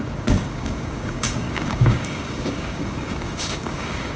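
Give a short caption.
Mostly quiet, with a few sharp, faint clicks of a marking pen and plastic template on a cutting mat while a short line is drawn.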